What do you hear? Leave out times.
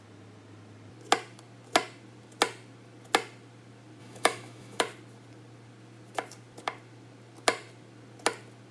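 Kitchen knife slicing through a cucumber onto a plastic cutting board.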